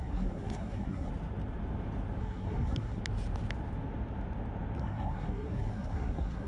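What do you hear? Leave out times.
Steady engine hum and road rumble of a moving vehicle, heard from on board.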